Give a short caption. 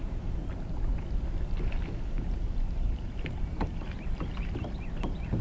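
Small waves lapping and slapping against a kayak's hull in scattered short splashes over a steady low rumble of wind and water.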